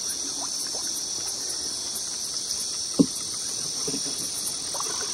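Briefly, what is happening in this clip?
Steady, high-pitched chorus of night insects chirring.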